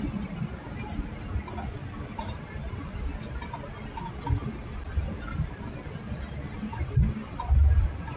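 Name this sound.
computer mouse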